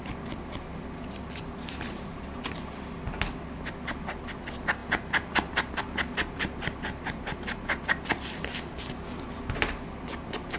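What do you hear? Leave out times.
Foam ink blending tool dabbed rapidly against the edges of a paper card, quick runs of light taps broken by short pauses, with a few sharper clicks.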